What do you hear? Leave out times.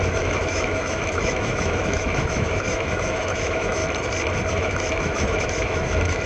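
Steady rumble and hiss of a Koga Kimera road bike rolling along an asphalt road, heard from a GoPro under the saddle: tyre noise on the road surface with wind over the camera.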